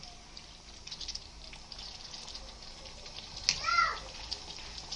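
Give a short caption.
Thick chicken kadai gravy cooking in a pan, bubbling with a steady run of small pops.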